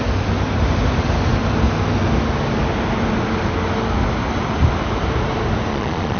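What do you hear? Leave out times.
Steady rush of multi-lane freeway traffic, tyres and engines of cars and trucks blending together.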